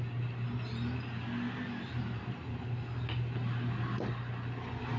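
Two sharp little clicks a little under a second apart past the middle, from a circuit board and its small transistors being handled and set down on a workbench, over a steady low hum.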